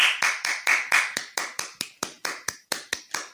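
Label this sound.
clapping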